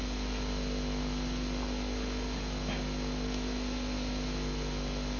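Steady hiss with a low electrical hum: the noise floor of an old videotape recording. There is a faint click about three seconds in.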